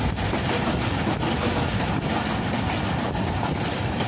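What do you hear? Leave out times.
Passenger train running along the track, heard from inside a coach: a steady rumble of wheels on rails with occasional faint clicks from the rail joints.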